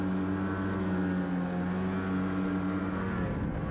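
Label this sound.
snowmobile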